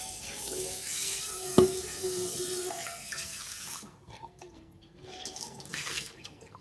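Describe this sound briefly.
Kitchen tap water running onto a cast iron wok in the sink, rinsing off the soap suds.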